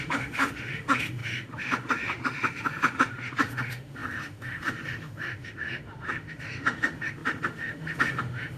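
Domestic ducks quacking, a quick series of short quacks several times a second.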